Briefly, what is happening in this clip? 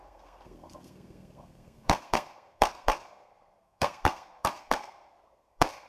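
Rapid handgun fire from an IPSC Open-division pistol during a stage run: shots come in quick pairs and short strings, with short breaks between arrays of targets.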